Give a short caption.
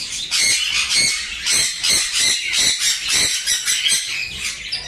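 Cockatiels calling non-stop, a dense stream of shrill chirps and squawks.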